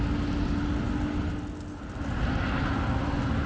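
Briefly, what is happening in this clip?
Street traffic.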